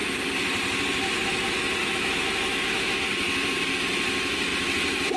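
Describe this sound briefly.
Original Prusa i3 3D printer printing: a steady fan hiss under the even hum of its stepper motors.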